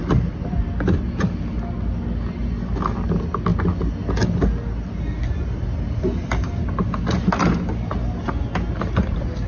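Screwdriver prying at the clutch side of a Stihl MS661 chainsaw: scattered metal clicks and scrapes of the tool against the saw, with one louder knock about two-thirds of the way through.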